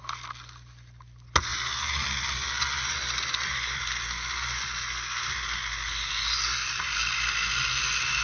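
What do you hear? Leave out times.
Vintage plastic windup monster toys running.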